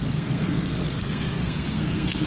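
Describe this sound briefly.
Steady low background rumble.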